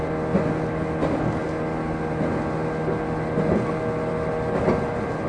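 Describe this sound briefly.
Running sound heard inside a JR 115 series electric multiple unit's motor car (KuMoHa 115): the MT54 traction motors and gears whine at several steady pitches as the train runs at a constant speed. Scattered knocks come from the wheels over the rail joints.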